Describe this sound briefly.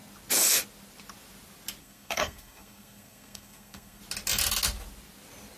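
Scattered clicks and short scraping rasps as a zipper slider is pulled back up the zipper and the knitted work is handled at the sewing machine.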